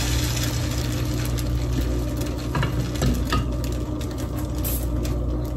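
Baghrir batter poured from a ladle into a hot frying pan, with a faint sizzle and light crackling as it cooks. A metal ladle knocks into the blender jug of batter a little over two and a half seconds in, over a steady low hum.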